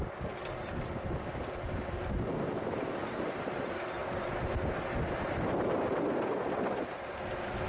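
Helicopter engine and rotor running, a steady loud noise with a faint steady hum, and wind buffeting the microphone unevenly.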